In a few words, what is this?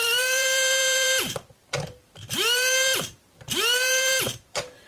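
electric motor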